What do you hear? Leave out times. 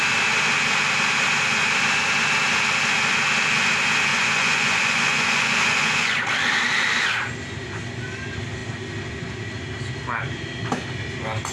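Electric hand blender on a beaker jug running, blending milkshake into a banana and protein paste.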